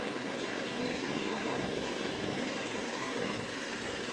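Dongfeng single-cylinder diesel engine running steadily with a fast, even chugging beat. It has been freshly repaired for burning oil.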